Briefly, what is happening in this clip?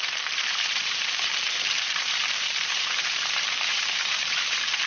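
Water gushing out of a traction engine boiler's drain and splashing onto the ground as the boiler is drained down.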